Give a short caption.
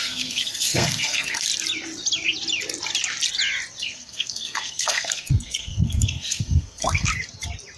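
Dry basil stalks and seed heads crackling and rustling as they are handled and crumbled by hand, with scattered sharp clicks.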